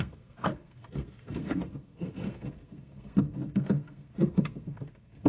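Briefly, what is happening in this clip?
Irregular clicks, taps and knocks of copper pipe and fittings being handled and pushed together by hand for a dry fit.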